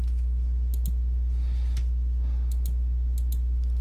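A handful of faint computer mouse clicks, some in quick pairs, over a steady low hum.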